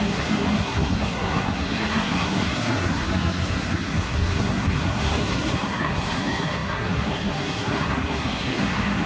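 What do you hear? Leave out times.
Florida East Coast Railway intermodal freight cars, double-stack container wells and trailer flatcars, rolling past close by: a steady loud rumble and clatter of steel wheels on the rails. Thin high wheel squeal comes and goes.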